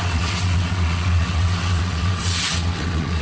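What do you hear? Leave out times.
BNSF helper diesel locomotives at the rear of a loaded coal train passing and pulling away, a loud steady low engine drone.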